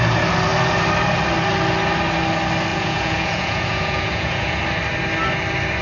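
Diesel engine of a John Deere tractor pulling a slurry tanker across the field, running steadily and slowly fading as it moves away.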